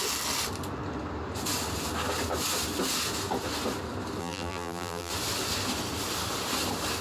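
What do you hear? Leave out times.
Plastic grocery bags rustling and crinkling in bursts as produce is handled and unpacked.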